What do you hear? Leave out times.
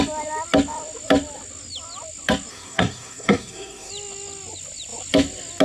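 Hammer striking a steel chisel into a hardwood beam, cutting a mortise.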